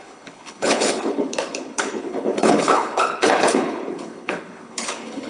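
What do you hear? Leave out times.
Homemade cardboard pinball machine in play.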